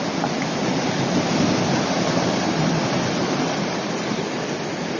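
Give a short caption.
Steady rushing noise of wind and small waves lapping at the shore.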